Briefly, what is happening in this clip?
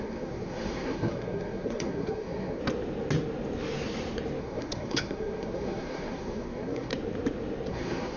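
LEGO pieces being handled and pressed together: scattered small plastic clicks.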